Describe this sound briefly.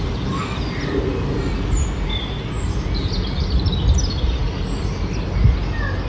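Birds chirping and singing over a steady low outdoor rumble.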